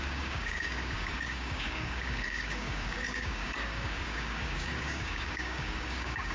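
Scattered light clicks and taps of hand tools against a scooter's rear end and engine cover, the sharpest about three and a half seconds in, over a steady hiss.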